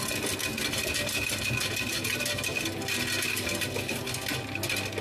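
Bread maker kneading dough: the motor hums steadily while the paddle turns the dough ball in the metal pan, with a rapid, uneven run of clicks and knocks as dough and chocolate chips hit the pan. It gets a little quieter near the end.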